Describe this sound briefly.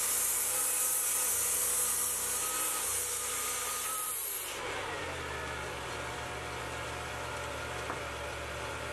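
Portable band sawmill's engine running steadily.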